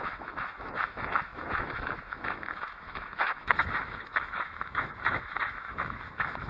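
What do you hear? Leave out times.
A trail runner's footfalls on a sandy dirt path, with rustling and rubbing of his pack and hydration tube against the body-worn camera, over wind noise on the microphone.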